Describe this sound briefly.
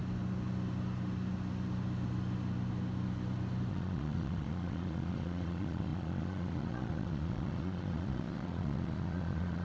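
Steady low mechanical hum of machinery serving a parked airliner at the gate, two strong low tones holding one pitch without a break.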